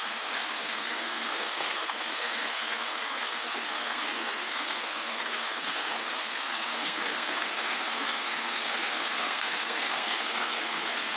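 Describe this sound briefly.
Decorative fountain running: thin vertical jets and dome-shaped water-bell nozzles splashing into a tiled pool, a steady hiss of falling water.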